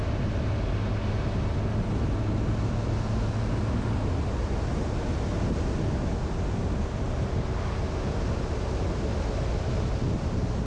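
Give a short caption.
Yamaha motorcycle riding at a steady pace.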